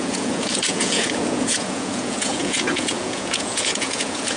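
Paper note and duct tape crinkling and crackling as they are handled and pressed onto the starter motor cables: an irregular run of small crackles and clicks, loudest about a second in.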